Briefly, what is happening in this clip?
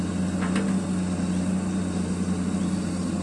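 Amphibious excavator's diesel engine running steadily, with a handful of sharp metallic knocks here and there.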